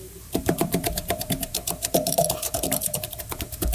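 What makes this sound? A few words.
brush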